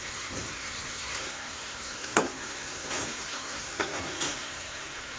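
Eggplant curry sizzling in a metal kadai as a metal spatula stirs it through the spiced gravy, with a little water just added. A few sharp clinks and scrapes of the spatula against the pan sound over the steady sizzle.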